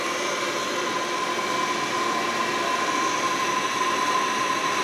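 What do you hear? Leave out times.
Citizen M20 Swiss-type CNC lathe's driven live-tool spindles and their gearbox running steadily at 1500 RPM, heard from a couple of inches away: an even mechanical hum with a clear whine held at one pitch.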